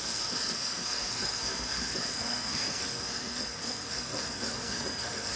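Sawmill saw cutting hardwood, a steady, even hiss that is strongest in the high range.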